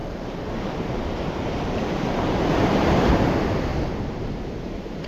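Surf breaking and washing up the beach, a rushing noise that swells to its loudest about midway and then eases, with wind buffeting the microphone.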